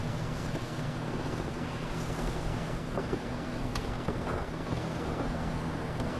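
Steady motor hum of an electric dough-sheet roller making dumpling wrappers, with a few light clicks as the dough is worked.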